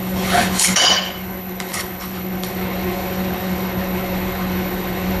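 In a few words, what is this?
hammer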